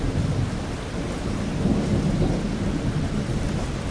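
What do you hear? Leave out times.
Steady heavy rain with thunder rumbling low and long.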